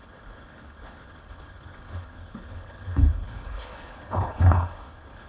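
Soft handling sounds of fingers pressing and spreading olive oil over raw minced-meat kebab patties on a plate, with a couple of low thuds and a sharp knock near the end, over a steady faint hiss.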